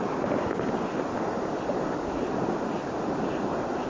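Steady rushing noise of flowing river water, with two light clicks about half a second in.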